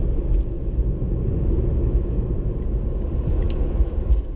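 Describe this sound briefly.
Steady low rumble of engine and tyre noise inside a car's cabin while driving at speed.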